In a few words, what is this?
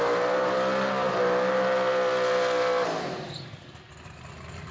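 drag car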